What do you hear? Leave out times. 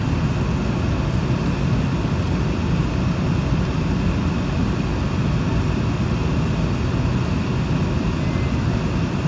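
Steady low cabin rumble inside an Airbus A380 taxiing, from its idling engines and the cabin air system.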